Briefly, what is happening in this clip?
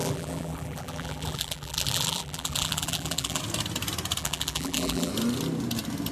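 Drag-race car engines running loud and revving.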